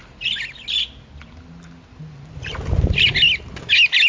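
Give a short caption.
Budgerigars chattering: a quick, irregular run of short scratchy chirps and squawks.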